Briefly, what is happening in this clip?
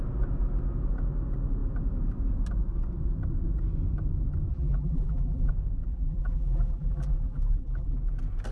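Steady engine and road noise heard inside a Volkswagen car's cabin as it drives along a highway.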